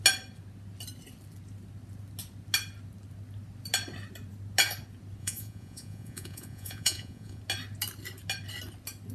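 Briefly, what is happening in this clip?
Metal spoon and fork clinking and scraping against a plate in many irregular sharp clicks as food is served, over a steady low hum.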